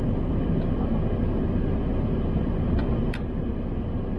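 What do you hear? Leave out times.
Steady low rumble and hiss inside a parked car's cabin.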